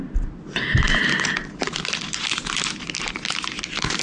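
Foil wrapper of a Magic: The Gathering booster pack being torn open by hand: a short rip about a second in, then a run of quick, sharp crinkles of the foil.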